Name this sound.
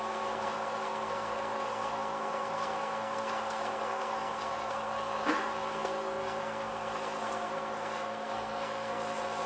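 air compressor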